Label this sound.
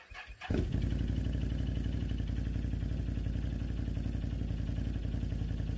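ATV engine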